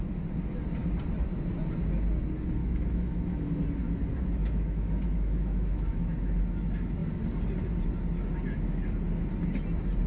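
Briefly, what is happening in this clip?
Cabin noise of an Airbus A320-214 taxiing after landing: its CFM56 engines run steadily at idle thrust, heard from a window seat over the wing as a constant low rumble and hum.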